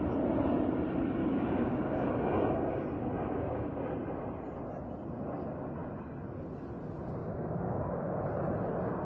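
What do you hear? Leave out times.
Jet engine roar from a formation of Aermacchi MB-339 jet trainers flying overhead.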